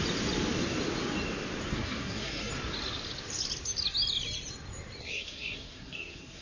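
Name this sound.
birds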